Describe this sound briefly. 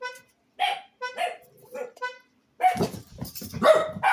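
A dog barking.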